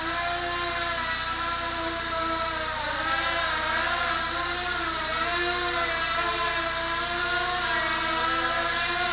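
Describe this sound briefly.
ROA Parkour 280 racing quadcopter's motors and propellers buzzing as it hovers and drifts low. The pitch keeps wavering up and down as the throttle is constantly corrected.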